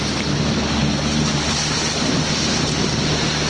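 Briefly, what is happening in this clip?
Boat motor running steadily under way, with water rushing past the hull and wind on the microphone.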